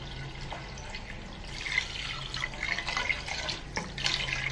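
Water poured from a plastic bottle into a pressure-cooker pot of chana dal and mutton masala, splashing into the liquid. The pour grows louder about two seconds in.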